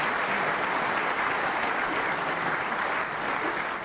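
Snooker audience applauding a shot, a steady round of clapping.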